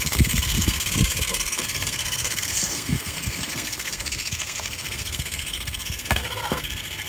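Micro-scale RC crawler's tyres and chassis knocking and bumping over weathered wooden planks as it crawls, the knocks growing fainter and sparser as it moves away.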